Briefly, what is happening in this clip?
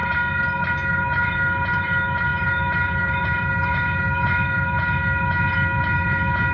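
Level crossing warning bells ringing in a steady, rapid high peal over the low rumble and clatter of a freight train passing over the crossing.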